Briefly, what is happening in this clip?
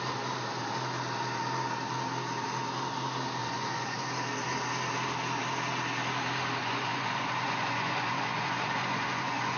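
A 2005 Yamaha FZ6's 600cc fuel-injected inline-four engine idling steadily at an even pitch.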